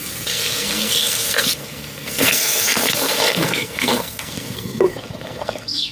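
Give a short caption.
Spiced curry sizzling in a clay pot while being stirred with a long metal spoon, heard in short cut-together stretches with scattered clinks of metal against the pot.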